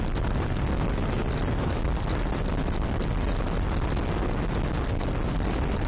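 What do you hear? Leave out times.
Steady, loud wind noise on the microphone of a camera riding on a moving motorcycle, mixed with the rush of the ride at road speed.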